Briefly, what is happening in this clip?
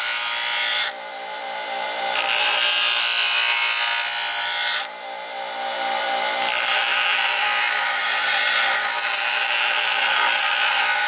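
A DeWalt bench grinder's motor runs with a steady hum while the spine of a high-carbon-steel Mora Companion knife is pressed to the stone wheel in five passes, each a harsh hiss of steel being ground away, broken by short pauses where the knife is lifted off. The rounded spine is being ground to a flat, sharp 90-degree edge.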